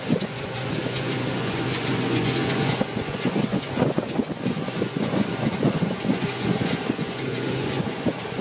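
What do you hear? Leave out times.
Motorboat running at speed.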